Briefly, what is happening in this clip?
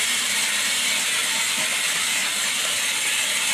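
Cordless drill spinning a wire wheel brush against the rusty metal stand of a Lakewood K-223 fan, scrubbing off rust with a steady hiss.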